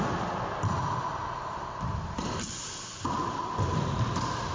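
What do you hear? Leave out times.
Racquetball rally: the rubber ball smacking off racquet strings, the front and side walls and the hardwood floor again and again, each hit ringing in the enclosed court's echo.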